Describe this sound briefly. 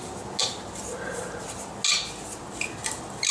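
Screwdriver turning a hose clamp on a tractor's hydraulic hose: about seven sharp metallic clicks at irregular intervals, with a few fainter ones among them.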